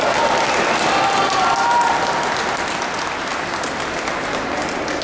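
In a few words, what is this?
applause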